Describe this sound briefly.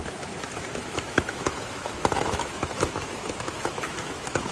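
Light rain falling, with scattered drops tapping at irregular moments on a plastic tarp shelter.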